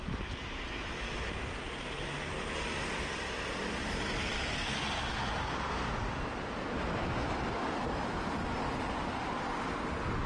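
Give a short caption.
Road traffic driving past close by, cars and a London black cab.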